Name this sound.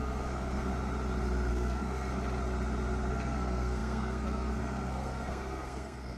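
backhoe loader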